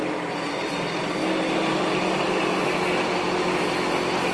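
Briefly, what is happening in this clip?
Bobcat E10z mini excavator's small diesel engine running steadily under load as its hydraulic arm digs and swings buckets of sand, with an occasional short knock.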